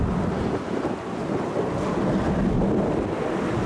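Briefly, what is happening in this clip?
Strong gusting wind buffeting the microphone: a loud, rumbling noise that rises and falls unevenly with the gusts.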